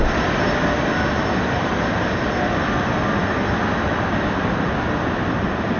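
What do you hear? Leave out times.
Steady, even rushing background din.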